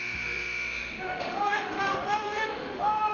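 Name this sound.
buzzer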